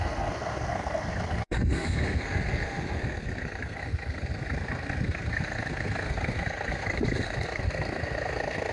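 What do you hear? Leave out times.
Fire truck's diesel engine idling steadily, a low rumble.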